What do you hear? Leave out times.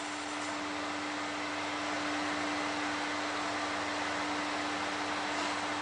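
Light handling clicks.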